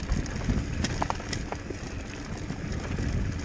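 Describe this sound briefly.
Mountain bike rolling fast down a rocky dirt trail: tyres crunching over loose stones and the bike rattling with scattered small knocks, under a steady rumble of wind on the camera's microphone.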